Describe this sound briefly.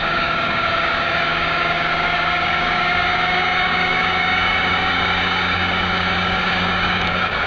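Motorcycle engine running at cruising speed.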